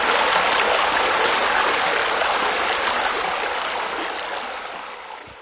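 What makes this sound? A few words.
water feature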